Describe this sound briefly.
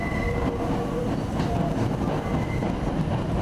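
Meitetsu Komaki Line electric train heard from inside the car while running: steady rumble of wheels on rail with clatter over the track.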